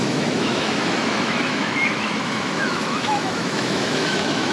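Steady rushing outdoor ambience with a few faint, short bird chirps.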